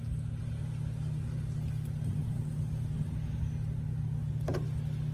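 Steady low mechanical hum, with one short knock near the end.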